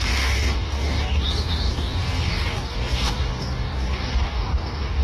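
Small birds chirping, a cluster of short high chirps in the first half, over a steady low rumble on the microphone, with a single click a little past the middle.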